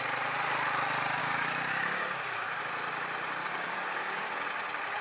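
Road and engine noise heard inside a car, with a low engine hum that fades about two and a half seconds in as the car slows to a stop in traffic, then steady idling noise.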